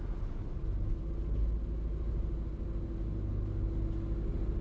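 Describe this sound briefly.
Cabin sound of a moving Alexander Dennis Enviro400 MMC diesel-electric hybrid bus: a steady low road and drivetrain rumble with a faint whine that drifts slightly in pitch with speed.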